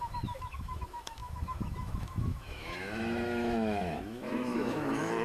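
Cattle mooing: two long moos about halfway through, the second louder and swelling near the end.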